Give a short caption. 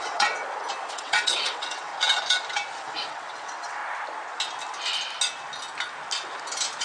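Metal clinking and knocking as a cast-iron pot is handled and hung from a tripod over a log fire, with irregular sharp clinks throughout, some with a short ring.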